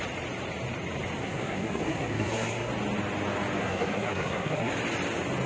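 Jeepney's diesel engine running steadily as it drives, heard from inside its open-sided passenger cabin along with road and traffic noise.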